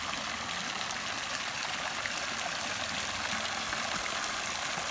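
Garden fountain running: thin arching water jets falling into a pool and a round stone basin, a steady splashing hiss of water.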